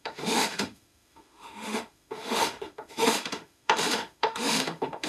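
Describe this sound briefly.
Spokeshave cutting green black walnut.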